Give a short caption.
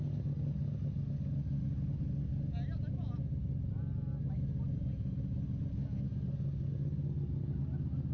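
Nissan Cefiro A31's swapped turbocharged RB25 straight-six idling steadily.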